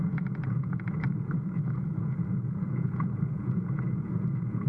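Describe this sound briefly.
Steady muffled rumble of wind and riding noise on a mountain bike's first-person camera during a climb, with a faint steady high whine and scattered light clicks and rattles.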